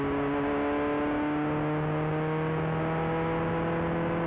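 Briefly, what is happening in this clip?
Ferrari F430 GT race car's V8 heard from inside the cockpit under hard throttle, its pitch holding or climbing slowly through long pulls.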